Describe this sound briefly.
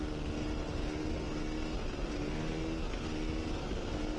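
Dirt bike engine running steadily at highway speed, its pitch dipping and recovering briefly a few times, with heavy wind rush on the microphone.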